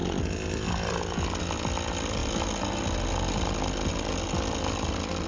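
Two-stroke engine of a Husqvarna 525PT5S telescopic pole saw running steadily, with a slight change in its sound about half a second in.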